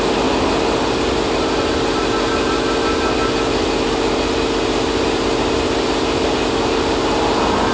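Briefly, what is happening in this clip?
A steady, unchanging mechanical hum, like an engine running, at an even level.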